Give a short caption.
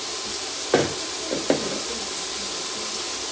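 Fajita filling sizzling in frying pans as a steady hiss.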